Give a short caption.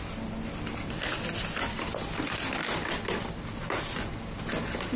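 A sheet of origami paper rustling and crinkling as hands fold and crease it: a faint, irregular run of short crackles.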